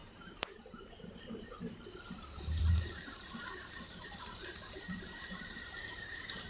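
Chopped onions sizzling faintly in oil in a pot, a steady soft hiss, with a single sharp click just after the start.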